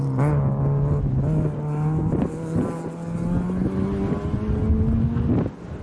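Rally car engine pulling hard as the car accelerates away on a gravel stage. The pitch climbs between gear changes, then the sound falls away sharply near the end.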